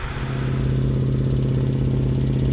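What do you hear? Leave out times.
Big articulated farm tractor's diesel engine running steadily.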